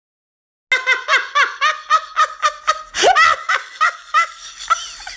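Silence for about the first second, then high-pitched laughter in quick repeated 'ha's, about five a second, growing louder about three seconds in and again near the end.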